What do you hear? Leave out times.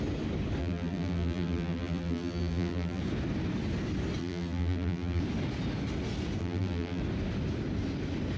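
Mixed freight train cars rolling past: a steady rumble of steel wheels on rail, with clickety-clack over the rail joints.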